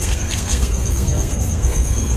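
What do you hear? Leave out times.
A cricket trilling steadily, a high, evenly pulsing tone over a low steady rumble. Faint scraping of a metal spatula stirring masala and water in an iron wok comes through.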